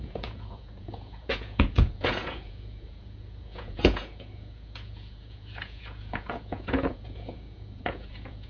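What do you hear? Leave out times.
Glossy magazine pages being handled and turned in a ring binder: irregular paper rustling with scattered clicks and taps.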